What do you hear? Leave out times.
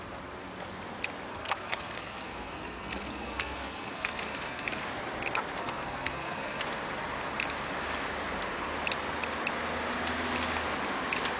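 Wind rushing over the microphone and rolling noise from a bicycle ride, with many short rattling clicks and passing car traffic.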